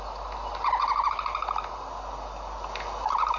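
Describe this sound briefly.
Bird calls.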